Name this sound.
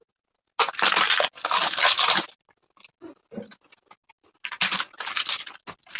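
papad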